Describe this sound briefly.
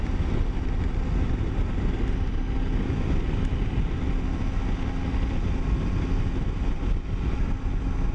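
Motorcycle engine running under way.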